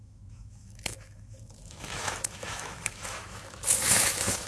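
Dyed cornstarch blocks crumbled and crushed by hand: a single sharp click about a second in, then crackly crunching, loudest near the end.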